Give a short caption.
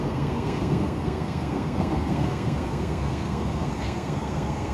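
Refurbished Osaka Metro 22 series subway car running, heard from inside the car: a steady rumble of wheels and motors under a faint whine that slowly falls in pitch.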